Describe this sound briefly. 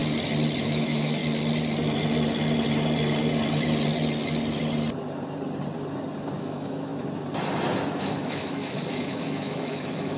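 Metal lathe running, with a steady hum and whine, as a cutting tool machines a large metal pulley spinning in the chuck.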